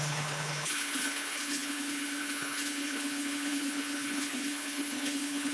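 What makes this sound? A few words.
power sander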